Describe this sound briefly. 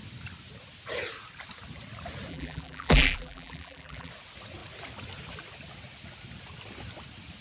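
River water sloshing and splashing around a man wading waist-deep through a shallow current.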